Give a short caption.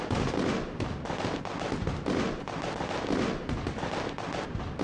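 Fireworks going off outside.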